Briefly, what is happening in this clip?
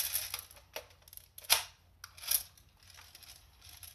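Irregular clicks, knocks and rattles of airsoft replica rifles being handled, with a few sharper clacks standing out among softer rustling.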